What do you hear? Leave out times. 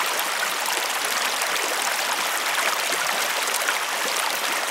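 Steady sound of running water, like a flowing stream, even and unbroken with faint small ticks of splashing.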